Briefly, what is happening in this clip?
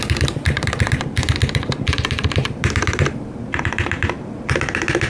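Hand Engineering HAUS custom mechanical keyboard being typed on in quick runs of keystrokes broken by short pauses. It has broken-in Cherry MX Black linear switches with 62 g springs, lubed with 205g0, on an aluminium plate, with lubed Cherry clip-in stabilisers and GMK keycaps.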